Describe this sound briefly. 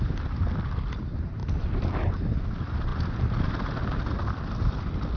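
Mountain bike descending fast over dirt and loose gravel. The tyres rumble and crunch on the ground, with scattered knocks from the trail, and wind buffets the camera microphone throughout.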